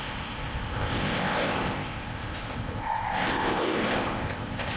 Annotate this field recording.
Rain, Construction, Traffic Sound, Zoom H6 MS